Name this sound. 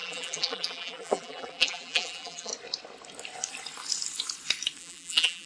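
running water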